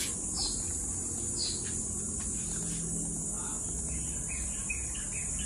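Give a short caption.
Ambient insect chorus: a steady high-pitched drone, with a few short chirps scattered through it and a low steady hum underneath.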